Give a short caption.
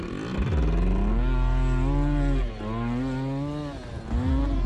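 A small moped engine revving up and down, its pitch rising and falling.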